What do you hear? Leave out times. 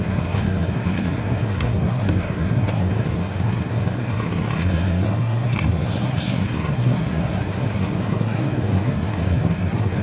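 Suzuki Mehran's small three-cylinder petrol engine running steadily with the accelerator pedal held down, a constant low drone heard from inside the cabin.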